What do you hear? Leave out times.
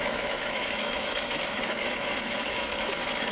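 Quart-size Cuisinart ice cream maker's motor running steadily, turning the paddle in the frozen bowl as it churns the ice cream base.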